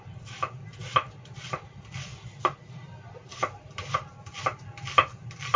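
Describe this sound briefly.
Chinese cleaver slicing shallots on a round wooden chopping block.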